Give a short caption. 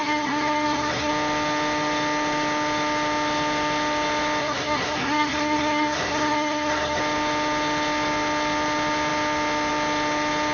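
Brushless electric motor and propeller of a Skywalker FPV plane running at a steady cruise throttle, heard through the onboard camera's microphone as a constant whine over wind hiss.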